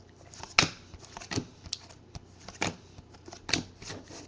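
Trading cards being handled and slid against one another: a series of separate soft clicks and swishes, the sharpest about a second in.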